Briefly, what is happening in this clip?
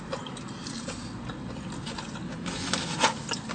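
A person biting into a chicken sandwich and chewing.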